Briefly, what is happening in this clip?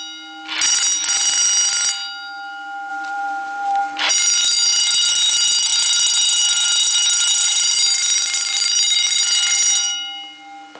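8-inch Amseco electric vibrating alarm bell, run off 9-volt batteries, ringing in three bursts.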